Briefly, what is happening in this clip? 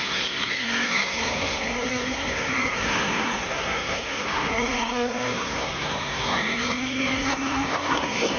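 Brushless electric motor of a 1/5-scale RC buggy running on a 6S battery, its whine rising and falling over and over as it speeds up and slows down. A steady low hum runs underneath.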